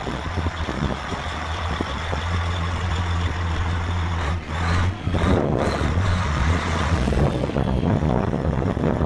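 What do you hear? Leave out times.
Heavy diesel truck engine idling, a steady low drone.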